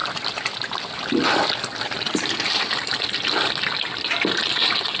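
Thick, oily halwa being stirred with a wooden spatula in an iron karahi: wet sloshing and sizzling swishes with each stroke, and two short knocks. The halwa is nearly done.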